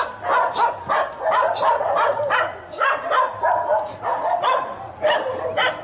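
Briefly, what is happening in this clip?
A pack of dogs barking, with quick, overlapping barks and yips that keep up without a break.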